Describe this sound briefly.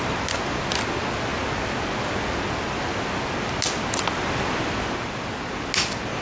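Steady rushing of river rapids.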